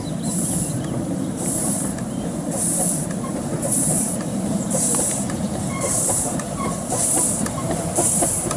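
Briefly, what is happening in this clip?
Narrow-gauge steam locomotive working.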